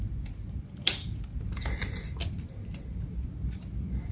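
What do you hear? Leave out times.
Handling noise as a coiled USB Type-C charging cable is unwrapped and uncoiled: a few sharp plastic clicks and brief rustles.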